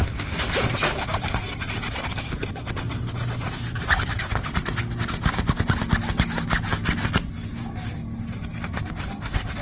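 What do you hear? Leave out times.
Scratching and rubbing on the taut fabric wall of a cat cube, with scattered short scratches and taps over a steady low hum.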